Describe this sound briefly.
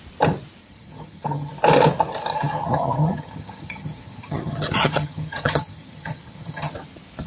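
Sony SL-HF840D Betamax deck's transport mechanism loading a cassette: scattered clicks and clunks.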